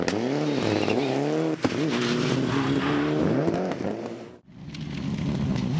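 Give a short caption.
Turbocharged engines of Mitsubishi Lancer Evolution rally cars at full throttle on gravel, the revs rising and falling quickly through gear changes and throttle lifts.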